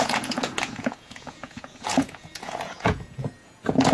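Plastic bag crinkling and rustling as it is pressed down into a cardboard box, the crinkles thinning after the first second into a few separate light taps.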